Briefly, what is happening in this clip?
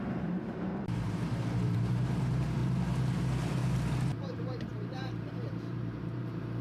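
Workboat engine running steadily in a low, even drone.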